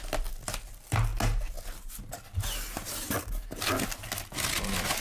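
Cardboard shipping box being torn open: sharp snaps and ripping of the packing tape and flaps in the first second and a half. After that, crumpled brown kraft packing paper rustles as hands dig through it.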